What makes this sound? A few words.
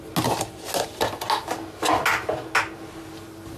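spoon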